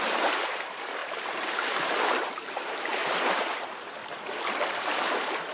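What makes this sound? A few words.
ocean waves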